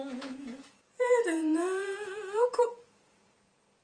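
A woman singing a short phrase: a low held note for about a second, then after a brief gap a longer line that dips and rises in pitch, stopping about three seconds in.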